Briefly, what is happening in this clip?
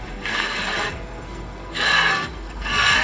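3D-printed ABS car rim being pushed and worked onto a car's wheel hub, the plastic scraping and rasping against the metal in about five strokes. The rim's centre bore is a tight fit on the hub.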